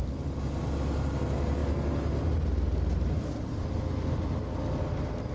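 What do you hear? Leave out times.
Volvo Olympian double-decker bus's diesel engine and drivetrain heard from inside the saloon as the bus drives along. The low engine note shifts in steps several times as the bus moves through its gears, over steady road and body rumble.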